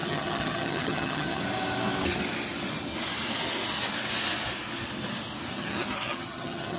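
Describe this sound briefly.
Wet/dry shop vac running steadily while its hose nozzle sucks vomit up off a carpet.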